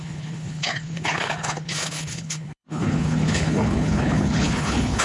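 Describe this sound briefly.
Chicken satay skewers sizzling and crackling on a hot griddle pan over a steady low hum.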